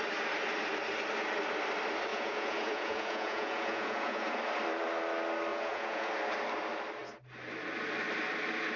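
Lamborghini LM002's 5.2-litre Countach V12 running under way, heard from inside the cabin as a steady drone mixed with road and wind rush. It drops out for a moment about seven seconds in.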